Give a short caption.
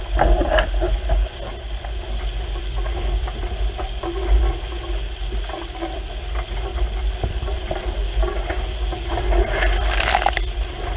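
Hull of a Hurricane 5.9 Sport catamaran rushing through choppy water at speed, with spray hissing and splashing off the bow and wind rumbling on the microphone.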